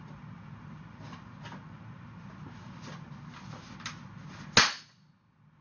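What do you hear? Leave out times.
Paper rustling as an envelope is handled.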